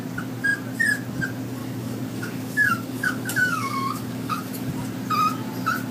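Puppy whimpering softly: a run of short, high whines, several sliding down in pitch.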